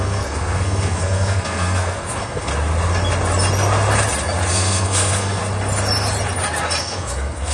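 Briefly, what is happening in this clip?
Heavy diesel engine of earthmoving machinery working, its deep note rising and falling with load under a loud rush of noise.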